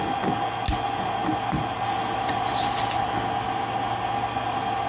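Thin 3D-printed plastic tail parts being handled and lifted off a 3D printer's bed: a sharp click about a second in, a few lighter clicks, then a brief scraping near the middle. A steady hum, such as the printer's fan, runs underneath.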